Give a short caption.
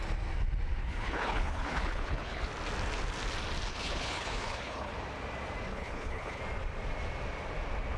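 Boeing 767-300's twin General Electric CF6-80C2 turbofan engines at takeoff power during the takeoff roll.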